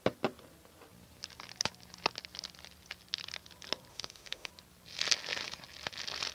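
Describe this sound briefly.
Sticky, crackling clicks and plastic crinkling as red liquid is squeezed from a squeeze bottle onto slime.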